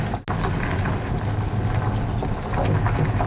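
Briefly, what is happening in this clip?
A steel pot of vegetable soup boiling on the stove, a steady rushing bubble, with a few light knocks and clicks from a plastic ladle pushing spinach down into the pot.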